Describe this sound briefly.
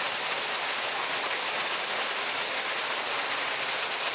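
Artificial waterfall: a single stream of water falling from a stone spout and splashing into a shallow pool, a steady, even rush of water.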